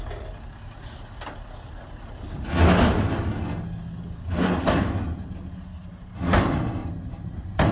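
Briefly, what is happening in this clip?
Heavy diesel engines of a dump truck and bulldozer running steadily at work.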